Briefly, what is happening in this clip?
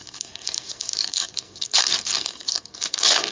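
Foil wrapper of a Topps trading-card pack crinkling and tearing as it is ripped open by hand.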